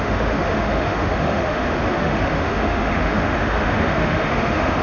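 Diesel locomotive engines idling: a steady, even engine rumble.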